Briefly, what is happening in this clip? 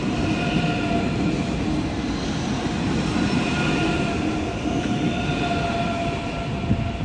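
An ICE high-speed train running past close by.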